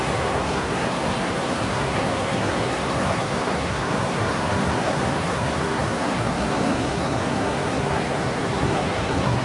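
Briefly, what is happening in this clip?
Steady, even rushing of water from the Poseidon's Fury water vortex tunnel, with no let-up or change.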